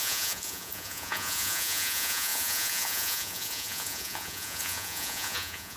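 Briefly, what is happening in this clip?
Batter-coated boiled egg pieces deep-frying in hot oil: a steady sizzle with scattered pops and crackles. More battered pieces are slipped into the oil from a spoon.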